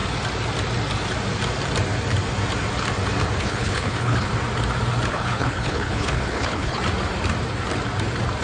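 HO scale Santa Fe Super Chief model train running past on the layout track: a steady low hum with a string of light clicks from the wheels on the rails.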